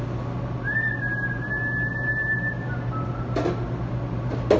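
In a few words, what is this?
whistle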